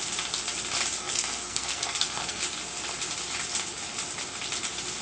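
Corned beef hash sizzling in a frying pan with many small crackles as olive oil is poured in.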